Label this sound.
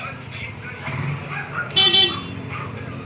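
car horn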